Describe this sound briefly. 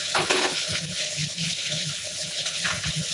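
Marinated chicken pieces sizzling steadily as they fry in a pan, with a few sharp knocks of a utensil against the pan.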